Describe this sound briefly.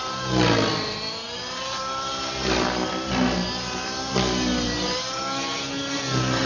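Radio-controlled nitro helicopter flying aerobatics, its engine and rotor whine swooping up and down in pitch as it is flown hard through manoeuvres.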